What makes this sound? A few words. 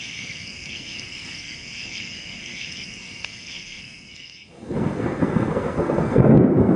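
thunder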